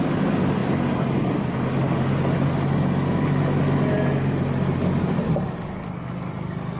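Four-wheel-drive ute's engine running steadily at low speed while it fords a shallow creek, water splashing around the tyres. The engine sound drops a little about five and a half seconds in as the vehicle climbs out and moves off along the gravel track.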